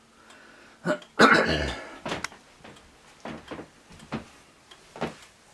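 A person coughs once, loudly, about one and a half seconds in. It is followed by a few light, irregularly spaced clicks and knocks.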